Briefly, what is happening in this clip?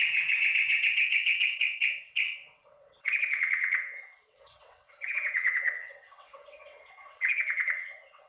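Yellow-vented bulbul (trucukan) calling.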